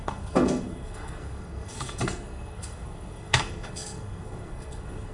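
Computer keyboard typing: a few separate keystrokes spread out with pauses between them, the loudest about three and a half seconds in.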